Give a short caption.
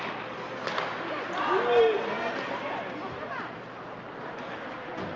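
Ice hockey play in an indoor rink: a steady scrape of skates on the ice with scattered sharp clacks and knocks of sticks, puck and boards, under shouting from spectators and players.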